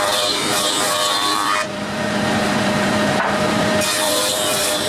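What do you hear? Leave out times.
Spindle moulder (wood shaper) cutting a hardwood board pushed along its fence.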